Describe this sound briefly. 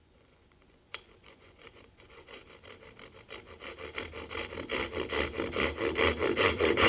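A 30-tooth dozuki, a Japanese pull saw, cutting dovetail pins in an avodire board with quick rasping strokes. The strokes come in several short bouts.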